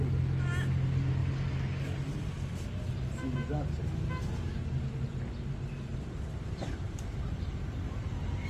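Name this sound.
speech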